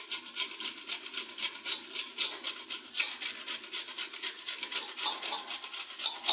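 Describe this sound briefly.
Dried coconut being grated on a stainless steel box grater.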